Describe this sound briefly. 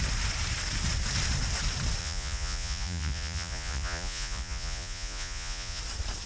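Wind buffeting the microphone in a steady low rumble while cross-country skiing, over a continuous hiss of skis gliding on packed snow.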